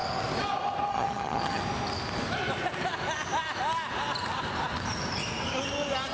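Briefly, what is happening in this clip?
Sounds of a basketball game in a gym: the ball bouncing on the hardwood court, short high squeaks of sneakers and players' voices calling out, echoing in the hall.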